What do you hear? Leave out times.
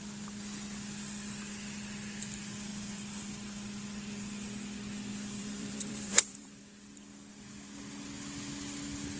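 A 48-degree golf wedge striking the ball on a pitch shot.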